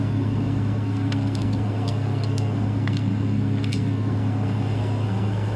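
A steady low machine hum in a small room, with a few faint light clicks in the middle.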